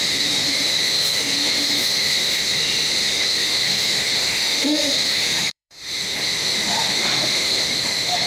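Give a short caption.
Steady, high-pitched drone of an insect chorus, unbroken.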